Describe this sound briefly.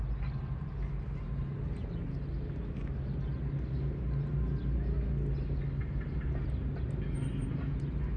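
A steady low mechanical hum, like a running engine, with a few faint ticks over it.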